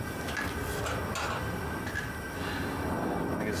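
A hot 1075 carbon-steel blade held in tongs during an edge quench in a galvanized bucket of quench oil: a few sharp clicks, three close together about a second in, over a steady low hum.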